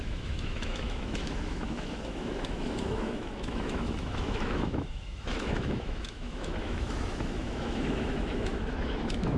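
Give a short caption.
Wind rushing over the camera microphone and mountain bike tyres rolling over a dirt trail during a fast descent, a steady loud rush that drops off briefly a few times.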